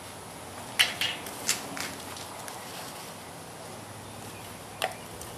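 A few light clicks and taps from handling a plastic vegetable-oil bottle and a metal charcoal chimney starter on the grill grate, over a faint steady hiss. Most of the clicks come close together between one and two seconds in, with one more near the end.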